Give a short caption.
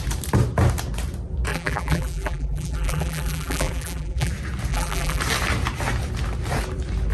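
Hands handling paper cards and plastic packaging: irregular rustling and crinkling.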